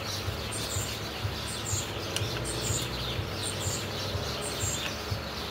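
Birds chirping in short high notes over a steady outdoor background hiss, with soft, irregular low knocks.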